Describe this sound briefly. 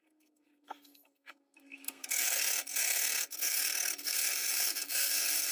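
Bowl gouge cutting a spinning eucalyptus burl bowl on a wood lathe. The cutting comes in loud passes broken into rapid pulses as the tool meets the irregular burl and live edge.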